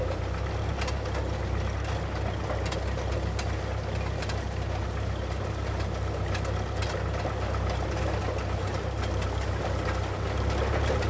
[Hi-MD-recorder Sony MZ-NH900, Beyerdynamic MCE 82]